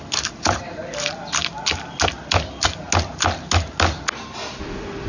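Stone pestle pounding sambal belacan (chilies and shrimp paste) in a stone mortar, the 'tok tok' strikes that give sambal tok-tok its name, at about three a second. The pounding stops a little over three and a half seconds in, and a steady low hum follows.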